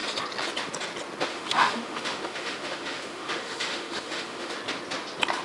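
Close-miked chewing and mouth sounds of a person eating a rice meal with her hands: many small wet smacks and clicks, with a louder smack at the start and another about one and a half seconds in.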